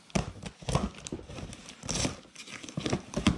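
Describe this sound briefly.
Cardboard shipping box being cut open and pulled apart by hand: cardboard rustling and scraping, packing tape ripping, and knocks of the box against the floor, in irregular bursts with a few short pauses.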